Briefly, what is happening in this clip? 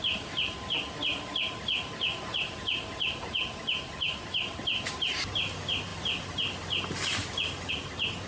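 A wooden digging pole striking packed earth in a pit.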